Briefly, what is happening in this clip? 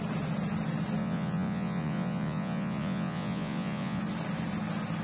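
Peanut-shelling machine running steadily, driven by its small engine, with an even drone that does not change.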